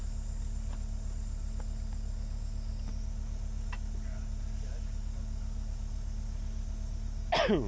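Diesel engine idling steadily with a low, even pulse. Near the end a man gives one short vocal sound that falls in pitch.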